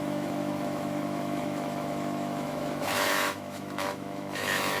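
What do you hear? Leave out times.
Electric forage chopper running with a steady motor hum, its blades breaking into bursts of chopping and shredding each time plant stalks are pushed into the hopper, several times over.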